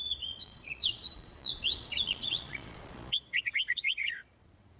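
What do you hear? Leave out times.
Songbird singing in repeated phrases of rapid, varied chirping notes.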